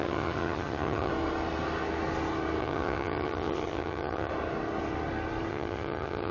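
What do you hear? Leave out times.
Wind rushing over an action camera's microphone by the sea, with a low rumble, under a steady distant engine drone that holds a few even tones.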